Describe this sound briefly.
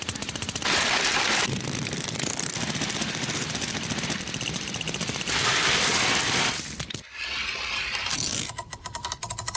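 Many metal coins clinking and clattering in a rapid, dense stream, with louder surges.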